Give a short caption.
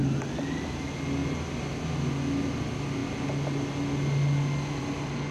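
Propeller airplane engines droning overhead, the low hum swelling and fading a little as the plane passes.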